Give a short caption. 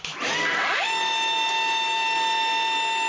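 Powermatic table saw running and ripping through a rough wooden slab.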